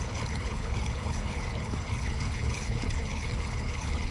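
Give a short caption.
Steady wind buffeting the microphone by the open sea, a low fluttering rumble under a soft even hiss.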